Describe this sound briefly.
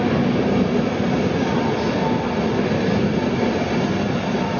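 Mark 4 coaches of an InterCity 225 train, hauled by Class 91 electric locomotive 91107, rolling past as the train arrives into the platform. Their wheels make a steady rumble on the rails, with faint wheel squeal.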